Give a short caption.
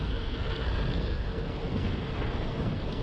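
Wind buffeting an action camera's microphone over the rumble of gravel-bike tyres rolling on a gravel road, with a steady hum throughout.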